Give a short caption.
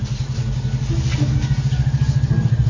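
An engine idling steadily, with a fast, even pulse.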